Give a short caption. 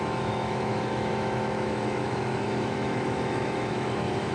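Oce Arizona UV flatbed printer running while it prints on an aluminum panel: a steady mechanical whir with several held tones over a hiss.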